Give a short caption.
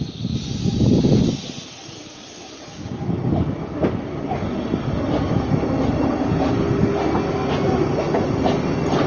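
Narrow-gauge railway carriage running along the track: a steady rattle and clatter of the wheels over the rails.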